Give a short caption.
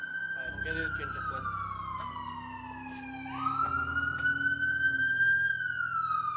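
An emergency vehicle siren wailing in slow cycles.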